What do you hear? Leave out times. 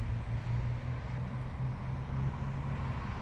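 Road traffic: a steady low engine rumble.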